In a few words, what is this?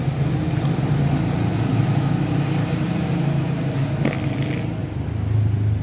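engine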